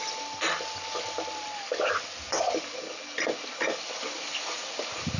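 Curry sauce sizzling quietly in an aluminium frying pan while a metal spoon stirs it, with a few short scrapes and clicks of the spoon against the pan as caramelised gravy is scraped off the bottom.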